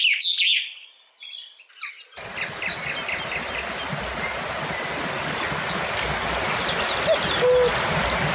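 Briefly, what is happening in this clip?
A shallow stream rushing steadily over rocks.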